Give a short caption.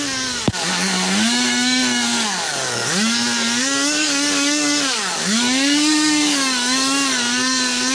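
Small Stihl MS 170 chainsaw, running an aftermarket replacement engine, carving yellow pine. Its engine note dips and recovers again and again as the chain bites into the cuts.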